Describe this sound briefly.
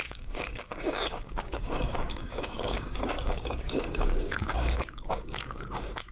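Close-miked eating: biting and chewing rumali roti and momos in gravy, with a steady stream of quick wet mouth clicks, smacks and small crunches.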